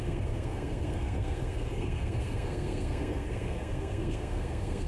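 Passenger train running at speed: a steady low rumble of wheels on rails, heard from inside the carriage.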